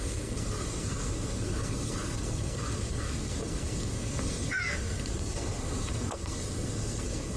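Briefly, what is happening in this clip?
Steady outdoor background noise with a row of faint short calls.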